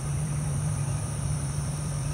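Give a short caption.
Outdoor ambience: insects droning steadily at a high pitch over a low, steady hum.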